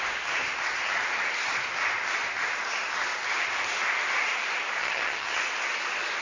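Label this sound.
audience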